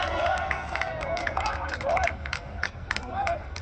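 A small group of people shouting and cheering in overlapping calls, with sharp hand claps scattered throughout, over a steady low hum.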